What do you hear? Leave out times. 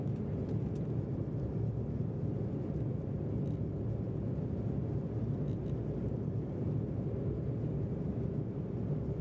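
Embraer E190's GE CF34-10E turbofans at takeoff thrust, heard inside the passenger cabin as a steady, loud low rumble through the takeoff roll and lift-off.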